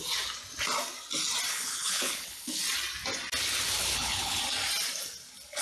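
Liver pieces frying in oil in a pan, sizzling as a spatula stirs through them, with a series of short scrapes and knocks against the pan and a steadier stretch of sizzling past the middle.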